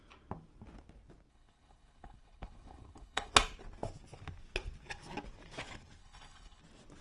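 Hands handling and fitting small parts together: scattered light clicks and rustling, with one sharp click about three and a half seconds in.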